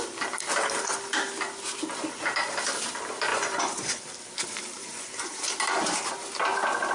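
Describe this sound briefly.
Scattered light clicks, taps and scrapes of small toy parts being handled as a rubber-tyred wheel and its metal hubcap are pushed onto the axle of a restored Tonka toy crane.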